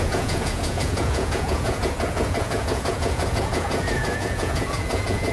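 A spinning roller coaster's chain lift clacking in a rapid, even rhythm over a low steady hum as the car is hauled up the lift hill. A thin steady whine joins in for the last two seconds.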